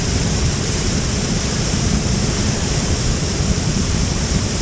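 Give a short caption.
Steady rushing of wind and water, heaviest in the low end, with a constant high hiss above it.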